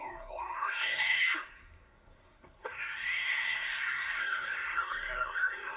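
Tabby-and-white cat giving two long, drawn-out yowls. The first climbs sharply in pitch at its end; the second starts about two and a half seconds in and holds level, sinking slightly before it stops.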